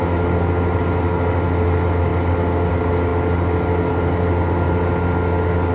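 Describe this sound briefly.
Heller 200 mm exhaust fan running steadily: an even rush of air over a strong, constant low motor hum with a few steady tones above it.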